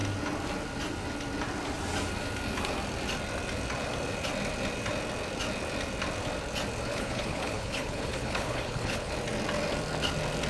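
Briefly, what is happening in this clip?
JM-815 cold automatic strip cutting machine running: a steady motor hum under a continuous run of mechanical clicks as its cutter works through webbing.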